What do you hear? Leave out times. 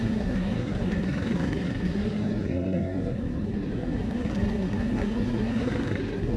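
Two-stroke Vespa scooter engine running at low speed in stop-and-go traffic, its pitch rising and falling a little with small throttle changes.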